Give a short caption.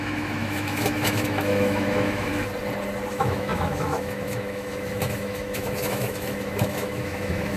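Hoover Dynamic Next front-loading washing machine on a wash cycle, its motor humming steadily as the drum turns the clothes.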